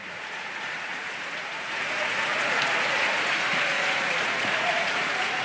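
Large audience applauding, fading in at the start and growing louder about one and a half seconds in.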